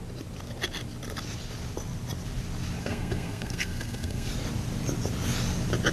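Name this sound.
puzzle pieces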